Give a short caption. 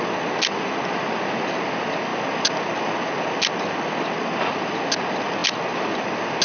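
Computer mouse clicking.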